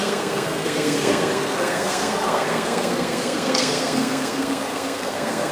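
Indistinct murmur of other people talking at a distance, over a steady background hiss of room noise.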